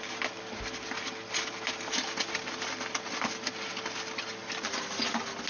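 Handling noise of a pram hood being fitted: fabric rustling with a few scattered small clicks as its plastic clips are pushed into the frame.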